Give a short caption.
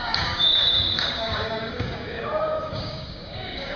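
A volleyball being hit and bouncing on a hardwood gym floor, heard as irregular sharp knocks that echo in a large hall.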